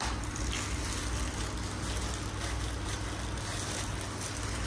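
Soft rustling of banana leaves being wiped with a cloth over a steady low background hum, with a sharp click about a quarter second in.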